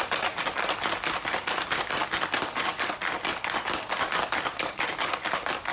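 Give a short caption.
Scattered separate clinks and knocks. After a short pause, a cocktail shaker is shaken with ice.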